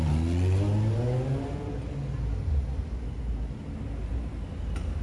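A vehicle engine revving up, its pitch dipping and then climbing over about two seconds, followed by a steady low engine rumble from nearby traffic.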